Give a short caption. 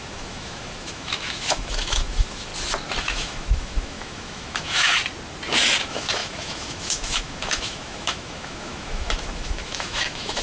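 Kraft cardstock being folded along its score lines and creased with a bone folder: faint, scattered paper rustles and scraping strokes with light taps on the table.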